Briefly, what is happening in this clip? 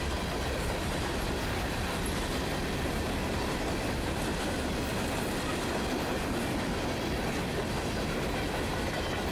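Empty steel coal hopper cars of a freight train rolling past close by, their wheels running on the rails in a steady, loud noise.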